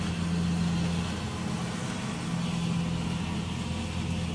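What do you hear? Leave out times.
Kubota DC-60 combine harvester's diesel engine running with a steady hum as the machine harvests rice.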